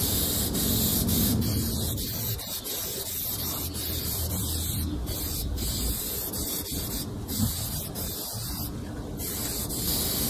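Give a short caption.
Aerosol can of spray-on air filter oil hissing as it coats a foam motorcycle air filter.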